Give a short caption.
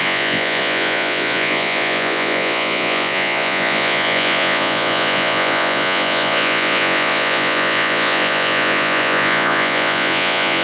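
Handheld gas torch burning with a steady hiss as it heats a copper pipe joint for sweat soldering.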